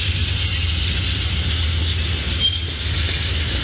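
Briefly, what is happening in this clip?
An Amtrak passenger train led by diesel locomotives passes close under power.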